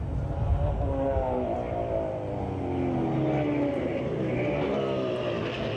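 Race car engines running in the paddock: a steady low rumble, with one engine note falling in pitch over a couple of seconds, then another rising near the end.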